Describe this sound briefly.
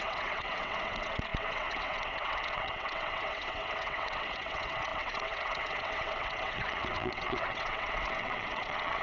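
Underwater sound from a submerged camera.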